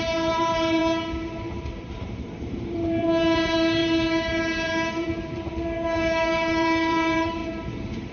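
Train horn sounding in steady single-pitched blasts: one ends about two seconds in, and a longer one runs from about three seconds to near the end, weakening briefly midway. Under it runs the steady rumble and clatter of passenger coaches rolling past.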